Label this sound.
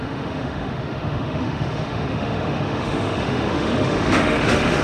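train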